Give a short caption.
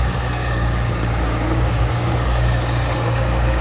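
Diesel engines of small crawler bulldozers running steadily while pushing earth, with other heavy earthmoving machinery running alongside: a continuous low drone.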